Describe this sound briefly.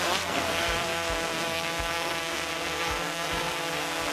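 DJI Inspire 1 quadcopter flying overhead, its four propellers making a steady buzzing whine of several tones together.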